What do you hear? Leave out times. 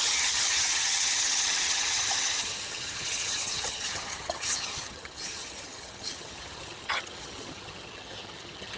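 Dried fish curry sizzling and frying in an iron wok over a wood fire, with a steel spoon clicking and scraping against the pan as it is stirred.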